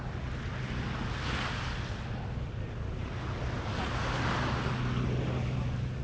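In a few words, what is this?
ocean waves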